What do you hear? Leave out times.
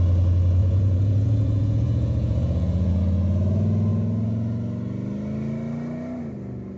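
Chevrolet Camaro engines accelerating away one after another.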